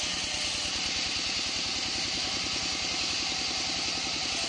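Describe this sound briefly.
Engine-driven vertical band sawmill running steadily as a waru plank is pushed through the blade, a continuous mechanical drone.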